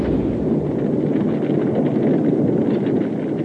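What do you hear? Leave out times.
An air-to-air missile fired from a jet fighter.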